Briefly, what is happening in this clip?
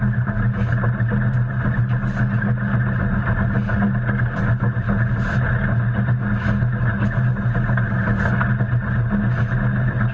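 Steady loud rumble and roar in the cab of New Hope and Ivyland Railroad steam locomotive #40 under way, with irregular short scrapes and clatter of the fireman's coal shovel in the tender's coal.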